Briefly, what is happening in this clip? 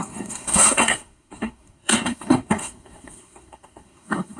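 Irregular clicks, knocks and rustling from bolts on a hub and brake disc, clamped in a bench vice, being tightened by hand, with plastic wrapping crinkling around the part.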